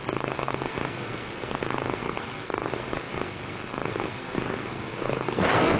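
Domestic cat purring softly and steadily, the purr pulsing with each breath. A brief rustle about five and a half seconds in.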